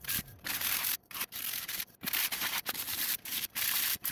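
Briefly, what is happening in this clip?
Sanding a steel car wheel: a loud, even scrubbing rasp broken by many short gaps.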